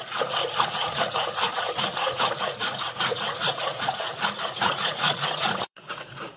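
Wire whisk spun back and forth between the palms in a clay pot of curd and water, churning it into frothy buttermilk: a rapid, rhythmic sloshing and swishing, several strokes a second, that stops about five and a half seconds in.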